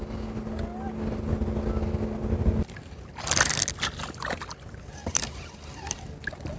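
A small boat motor hums steadily and cuts off abruptly about two and a half seconds in; half a second later a hooked crappie splashes at the water's surface.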